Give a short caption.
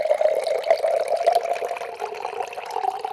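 Water poured in a steady stream into a large glass jar, the pitch of the filling sound rising as the jar fills.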